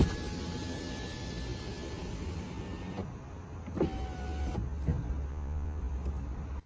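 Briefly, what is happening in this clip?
Electric window of a Volkswagen Lavida: a few light clicks at the door switch.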